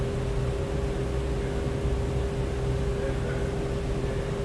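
Steady mechanical hum with a constant mid-pitched tone over a low drone and even noise.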